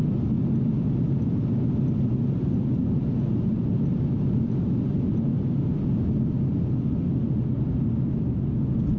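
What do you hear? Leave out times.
Steady low drone inside the cabin of a Mercedes-AMG S63 Coupe held at its top speed of about 309 km/h: the 5.5-litre biturbo V8 running flat out under wind and tyre noise, with no gear changes or rises in pitch.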